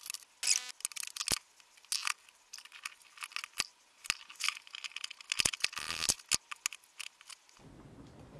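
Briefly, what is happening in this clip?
Small steel machine parts (spindle shaft, gears and bearing parts) clicking, clinking and rattling as they are handled and fitted into a mill's spindle housing.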